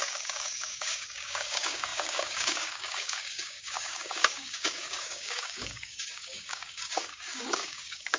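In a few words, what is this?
wet dirt crumbling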